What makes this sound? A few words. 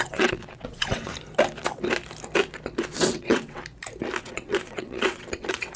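chewing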